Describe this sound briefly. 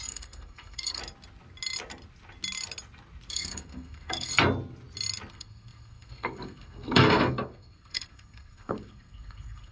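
Hand ratchet wrench turning a large socket on a rotary cutter blade bolt nut.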